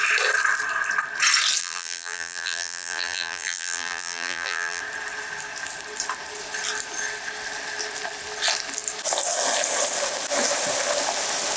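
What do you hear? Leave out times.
Cooking oil pouring from a bottle's spout into a frying pan in a thin, rhythmic trickle. After a loud rush of noise, banana slices go into the hot oil and sizzle as they deep-fry.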